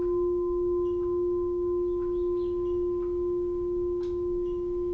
Unnamed Road, Dorchester, UK - Formal Tea Meditation Pt1
A formal tea meditation hosted by Brothers Phap Xa who facilitates and Phap Lich who prepares the tea. Guests are invited into the meditation hall with the sound of the bell, they enter in single file and bow to the two hosts. Phap Xa welcomes the guests and the ceremony begins with a short period of sitting meditation marked by three sounds of the larger bell. (Sennheiser 8020s either side of a Jecklin Disk on SD MixPre6)